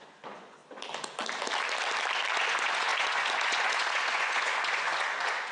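Audience applauding. Scattered claps begin about half a second in and swell into full, steady applause that eases off near the end.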